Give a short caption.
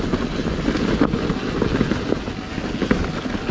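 Mountain bike riding over a rough trail: a continuous rumble of tyres on stony ground, dotted with many small rattles and knocks.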